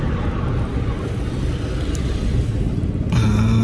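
Steady low rumble inside a car's cabin. Near the end a voice starts humming a held note.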